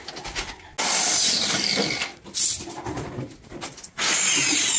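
Hand-held power tool working wood in goes: a run of about a second and a half, a brief burst, then steady running from about three and a half seconds in.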